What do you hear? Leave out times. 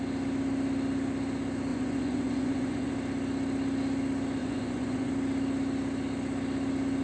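A steady machine hum with one strong low tone runs throughout.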